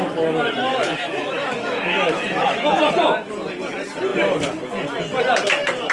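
Several people talking over one another close to the microphone, a steady chatter of spectators' voices, with a few sharp clicks near the end.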